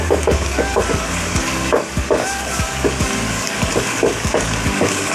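Chopped onion, peppers and celery sizzling in oil in a stainless steel pot while being stirred with a wooden spoon, which knocks and scrapes against the pot at irregular moments.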